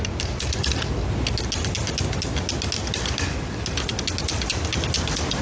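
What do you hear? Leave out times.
Footsteps crunching through dry sand and brush.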